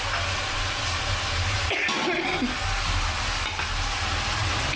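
Spiced mixed vegetables sizzling in oil in an aluminium pot while being stirred with a slotted metal spatula, the spatula scraping the pot now and then over a steady frying hiss.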